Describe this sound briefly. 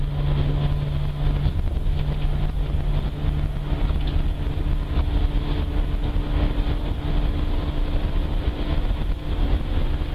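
Electric train running at speed, heard from inside the passenger car: a steady deep rumble from the running gear with a constant low hum over it.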